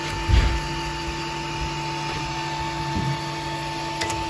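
Anycubic Mega 3D printer humming steadily with a few fixed tones while it sits paused mid-print for a filament change. There is a soft knock about half a second in.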